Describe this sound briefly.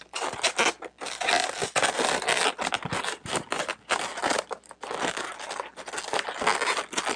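Latex modelling balloons rubbing and scraping against each other as a balloon tail is twisted around the neck of a twisted-balloon figure and pulled through a loop.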